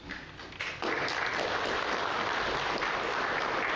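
A room full of people applauding. The clapping starts suddenly about a second in and goes on steadily.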